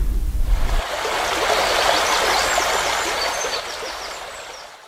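Steady hiss of heavy rain, fading out about four seconds in.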